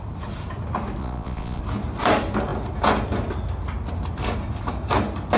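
A few light knocks and rubs as wires are worked through a hole in a sheet-metal cabinet, the sharpest knock about two seconds in, over a steady low hum.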